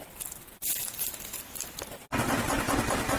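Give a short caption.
A few scissor snips.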